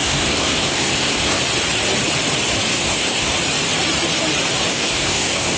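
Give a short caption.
Water of a small waterfall and stream running over rocks: a steady hiss.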